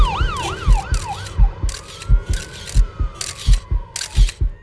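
Emergency-vehicle siren yelping in quick up-and-down sweeps for about two seconds, then wailing in one slow rise and fall. Under it runs a regular beat of a thud with a sharp click, about every two-thirds of a second.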